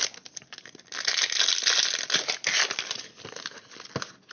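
Foil Pokémon booster pack crinkling as it is handled and torn open: a sharp crinkle at the start, then a longer stretch of dense crinkling that thins out near the end.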